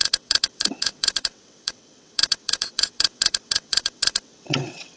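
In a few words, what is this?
menu clicks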